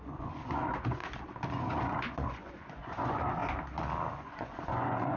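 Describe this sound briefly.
Puppy growling in about five short bouts while chewing and tugging at something, with a few sharp clicks between the growls.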